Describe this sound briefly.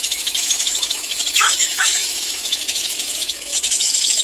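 Little egret chicks in the nest making a rapid, high rattling chatter.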